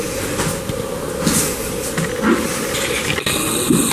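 Soft, brief taps and scuffs of a spotted cat pawing and batting a small food item on a hardwood floor, about three of them, the loudest near the end.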